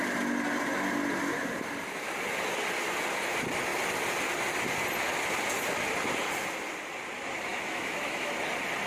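A large coach's diesel engine running steadily as the bus creeps slowly across the yard, with a single short knock about three and a half seconds in.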